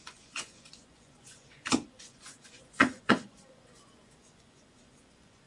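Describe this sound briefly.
Baseball cards being handled and sorted.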